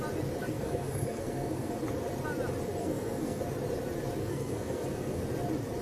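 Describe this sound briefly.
Steady road and engine noise of a moving vehicle, with indistinct voices in the background.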